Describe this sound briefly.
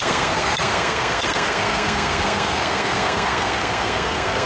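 A steady rushing hiss like a fan or wind on the microphone, with a few faint light clicks of a fork and spoon against a plate.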